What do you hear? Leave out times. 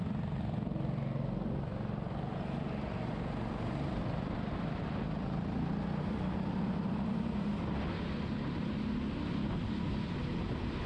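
Rental go-kart engine heard from onboard at racing speed, running continuously with its note drifting up and down through the corners.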